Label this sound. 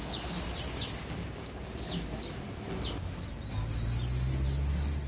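bird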